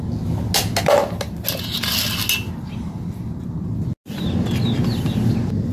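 A toy garbage truck's plastic bin clicks and knocks about half a second in, followed by a short rustling scrape. Later faint bird chirps sound over a steady low background rumble.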